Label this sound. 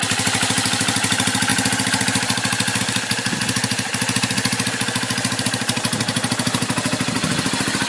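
motorcycle engine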